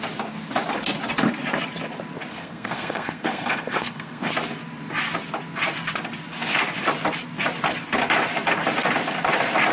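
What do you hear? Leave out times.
Office printer running a print job: a low hum with irregular clicks and paper rustling as the sheets feed out.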